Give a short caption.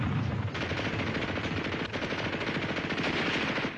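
Sustained machine-gun and rifle fire of a battle, broken by a few brief lulls.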